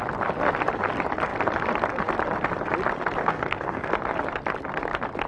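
Crowd applauding, a dense patter of many hands clapping that begins to thin out near the end.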